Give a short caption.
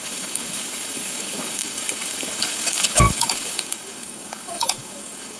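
Thin crepe batter cooking in a nonstick frying pan: a faint, steady sizzle with scattered small ticks and pops.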